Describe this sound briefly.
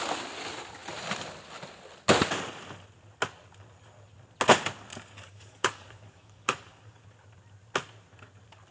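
Sharp chopping cracks from the crown of a palmyra palm as a climber hacks at the nungu fruit bunches: about nine strikes at irregular intervals.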